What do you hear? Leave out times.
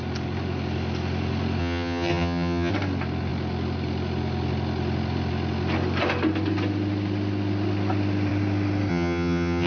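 Case backhoe loader's diesel engine running steadily, its note stepping up and down several times as the backhoe hydraulics take load.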